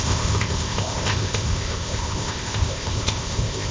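Tortilla wedges deep-frying in hot avocado oil in a skillet: a steady sizzle with a few light pops.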